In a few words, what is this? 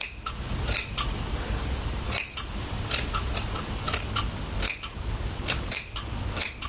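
scissors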